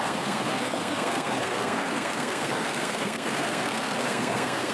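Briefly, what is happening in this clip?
Shallow rocky stream running over a small rock ledge and through riffles: a loud, steady rush of water.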